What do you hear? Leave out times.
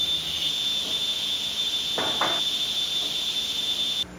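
Felder sliding table saw running free with a steady high whine over a low hum.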